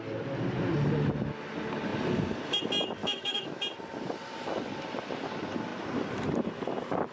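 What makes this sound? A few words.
truck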